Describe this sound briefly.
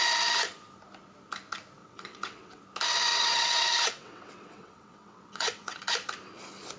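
Braun Nizo 561 Macro Super 8 camera being handled: sharp clicks from its door and controls.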